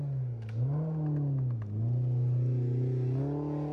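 Side-by-side offroad vehicle's engine revving, its pitch rising and falling in about three surges as the driver works at getting past an obstacle, with a few scattered knocks.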